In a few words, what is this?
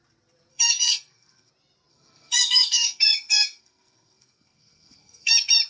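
parrot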